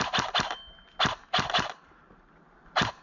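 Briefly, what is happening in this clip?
Airsoft gun shots.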